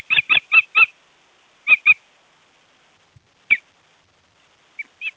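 Ospreys calling at the nest: a quick run of about five short, high chirps, then two more, a single one, and near the end a fainter run of about five.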